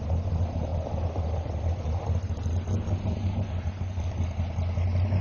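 Hot rod coupe's engine running steadily as the car drives off at low speed.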